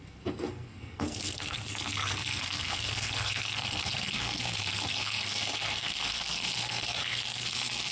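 Poppy seeds frying in hot mustard oil in a kadai: a steady, dense sizzle that starts suddenly about half a second in.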